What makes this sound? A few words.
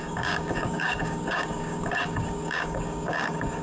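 clicks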